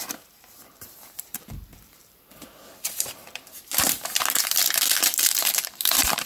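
Foil trading-card pack wrapper being crinkled and torn open: a few soft clicks, then dense crackling from about halfway through.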